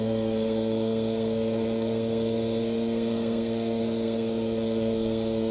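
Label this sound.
motorcycle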